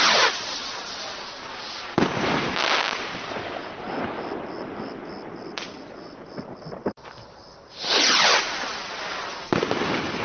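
Klasek Troll firework rockets launching one after another: three rush up with a loud whoosh, and each bursts with a single sharp bang two to three seconds later. A brief crackle trails the last burst.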